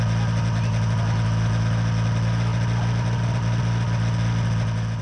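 An engine idling steadily, then fading out at the very end.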